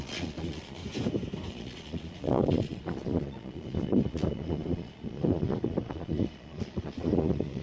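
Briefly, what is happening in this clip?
Intermodal freight train's container wagons rolling past at close range: an uneven clatter and rumble of steel wheels on the rails.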